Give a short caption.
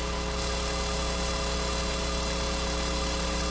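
Steady electrical hum with a buzz of fixed higher tones above it, unchanging throughout.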